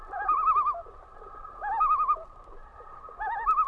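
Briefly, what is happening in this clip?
Common loons calling at night on a lake.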